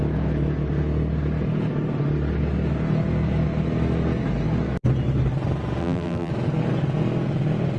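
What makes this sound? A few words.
motorcycle engine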